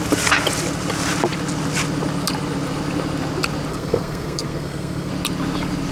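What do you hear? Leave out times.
Steady drone of a farm tractor's engine (a rot tai) running in the field, with a few sharp clicks from eating close to the microphone.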